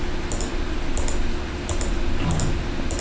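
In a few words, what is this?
computer mouse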